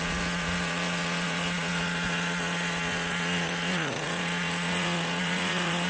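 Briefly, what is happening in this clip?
Small two-stroke nitro glow engine of an RC monster truck, glow igniter on its plug.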